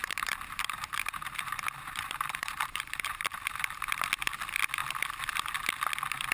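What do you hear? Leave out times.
Dirt bike ridden along a rough trail, heard through a helmet-mounted camera: a steady rushing noise dense with crackles and knocks.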